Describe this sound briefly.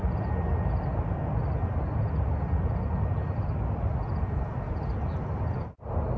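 Steady outdoor ambient noise, a low rumble and hiss of wind and distant traffic.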